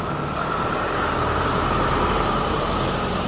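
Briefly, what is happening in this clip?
A motor vehicle passing on the street.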